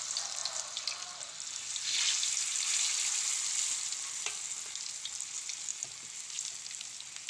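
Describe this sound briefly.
Boiled cassava chunks deep-frying in hot oil in a wok: steady sizzling that swells and fades several times.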